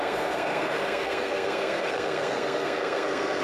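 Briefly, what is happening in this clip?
Radio-controlled scale trucks driving slowly in a convoy, giving a steady truck-engine sound from their onboard sound units.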